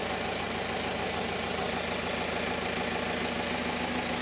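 An engine running steadily at an even speed, heard close in a boat's engine room.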